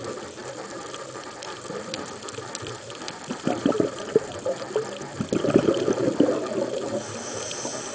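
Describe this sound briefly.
Scuba diver breathing through a regulator underwater.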